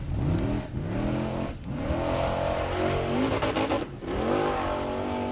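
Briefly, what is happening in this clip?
Formula Offroad hill-climb buggy engine revving hard at full throttle on paddle tyres.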